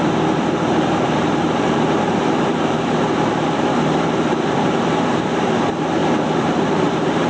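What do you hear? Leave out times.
Single-engine light airplane's piston engine and propeller droning steadily at cruise power, heard from inside the cabin.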